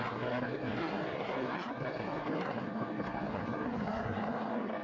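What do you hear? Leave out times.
Loud, continuous jet noise from an F-16 Fighting Falcon's single engine as the fighter flies display manoeuvres overhead.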